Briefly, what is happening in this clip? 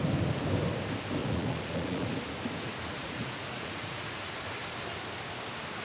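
Heavy rain pouring down onto a flooded street with a steady hiss.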